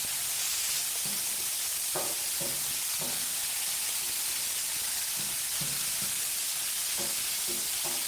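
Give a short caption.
Diced carrots, sweet potatoes and broccoli sizzling steadily on a hot steel flat-top griddle. Tongs clack and scrape on the cooking surface now and then as the vegetables are turned.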